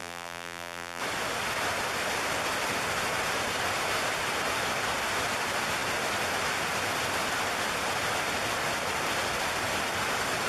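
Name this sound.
river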